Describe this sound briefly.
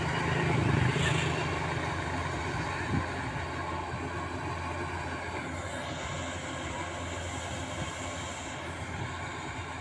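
Kubota rice combine harvester running steadily while cutting and threshing, a continuous engine drone with a low hum.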